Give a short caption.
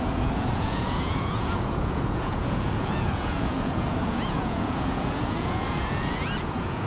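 FPV freestyle quadcopter's motors and propellers whining, the pitch gliding up and down as the throttle changes, over a steady rush of wind noise.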